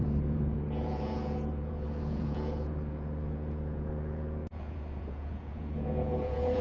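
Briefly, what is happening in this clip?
Multi-tone air horns on a bus blaring in long, repeated blasts of several pitches over a steady rumble of road and engine noise. The sound breaks off abruptly a few times.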